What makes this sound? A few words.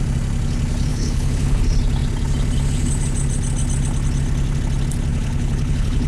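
car engine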